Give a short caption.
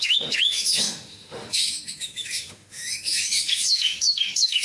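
Prinia (prenjak lumut) singing.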